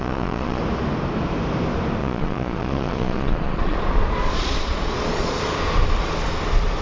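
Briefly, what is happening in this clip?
Jet airliner engines running as an aircraft moves on or over the runway: a dense, steady rush of noise with wind buffeting the microphone.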